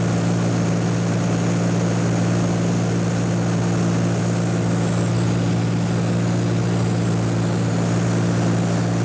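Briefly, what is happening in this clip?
Steady drone of a light propeller aircraft's engine and propeller, heard from inside the cabin in level flight.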